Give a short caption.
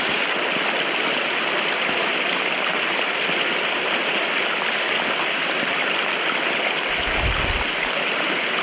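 River water flowing steadily.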